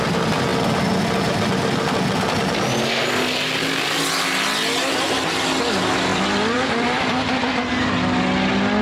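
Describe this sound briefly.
Turbocharged Chevy S10 drag truck on a test pass: the engine is held at steady revs on the line with a high turbo whine rising.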